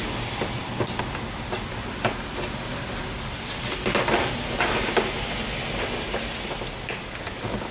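Plastic model-kit rings clicking and scraping against each other as one rim is worked around into the groove and notches of another. Scattered small clicks, with a few louder scrapes about halfway through.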